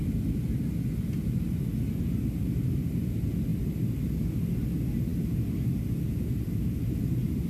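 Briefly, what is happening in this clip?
Jet airliner cabin noise in flight: a steady low rumble of engines and airflow, heard inside the cabin at a window seat.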